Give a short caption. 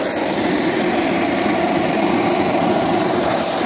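Steam upholstery-cleaning vacuum's suction running steadily as its flat wet-extraction nozzle is drawn across a fabric seat, pulling the dissolved stain and moisture out of the upholstery.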